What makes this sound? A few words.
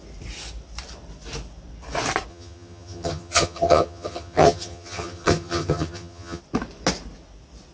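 bucket lid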